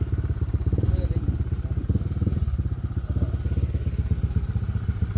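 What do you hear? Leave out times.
Motor scooter's small engine idling, a steady, fast, even pulsing.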